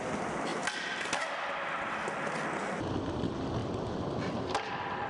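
Skateboard wheels rolling steadily on smooth concrete, with a few sharp clacks of the board, the loudest near the end.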